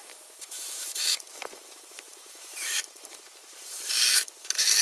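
Tape measure blade being pulled out and let back in: several short zipping, whirring bursts a second or two apart.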